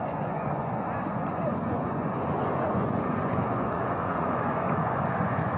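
Steam venting from a fumarole: a steady rushing sound that grows slightly louder over the few seconds.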